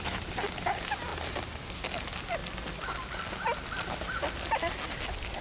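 Newborn whippet puppies nursing, giving a few faint, short squeaks and whimpers, most of them in the second half.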